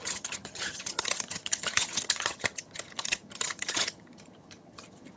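Foil booster pack wrapper of a Yu-Gi-Oh card pack crinkling and crackling in the hands as it is opened, with many sharp crackles; it stops about four seconds in.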